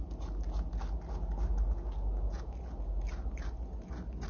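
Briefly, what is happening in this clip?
Prairie dog crunching and chewing raw Korean radish (mu).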